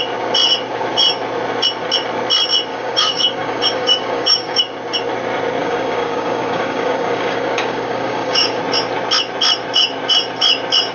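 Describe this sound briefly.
Delta 12-inch hand surface grinder running steadily.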